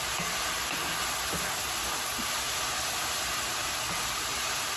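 Diced onion sizzling steadily in hot oil in a frying pan, with a few light clicks in the first second and a half.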